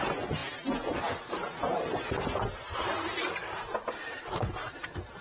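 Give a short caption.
Carpeted cargo-floor liner being fitted back into a car's trunk: rustling and scraping of the fabric panel, with scattered light knocks.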